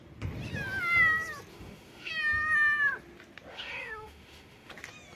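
Kitten meowing three times in high calls, the middle one the longest and loudest, the last one sliding down in pitch.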